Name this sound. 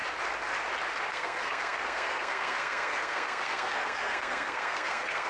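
audience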